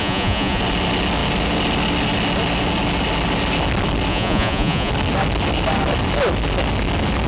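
Cockpit noise of a Mooney M20C in flight: its four-cylinder Lycoming engine and propeller running with a loud, steady drone over airflow noise. The engine's humming tones fade about three and a half seconds in while the broad noise carries on.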